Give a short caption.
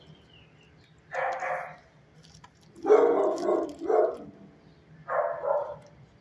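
Dogs barking in a shelter kennel: about seven short bouts of one to three barks each.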